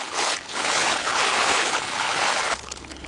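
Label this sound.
rustling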